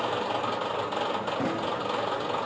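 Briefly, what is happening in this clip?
Motor-driven firewood splitter running steadily, a continuous mechanical drone at an even level.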